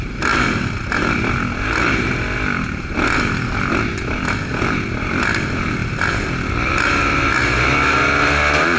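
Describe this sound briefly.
Motocross bikes on the starting gate, the rider's Yamaha among them: engines running low and uneven with scattered clicks and clatter.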